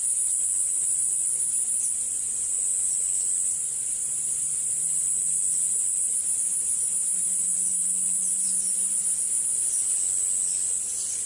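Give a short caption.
Steady high-pitched insect chorus, pulsing evenly.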